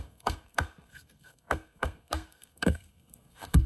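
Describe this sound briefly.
A hatchet being struck with a hammer to split a long piece of firewood: about nine sharp knocks in quick runs of three or four.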